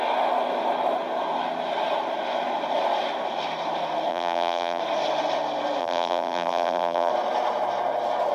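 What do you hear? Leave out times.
Convair CV-580 turboprop airliner passing low overhead, its propellers and turbines making a steady drone.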